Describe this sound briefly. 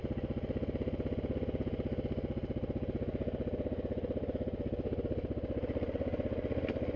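Kawasaki KLR650's single-cylinder four-stroke engine running as the bike is ridden along a trail, the revs rising and falling several times as the throttle is opened and eased.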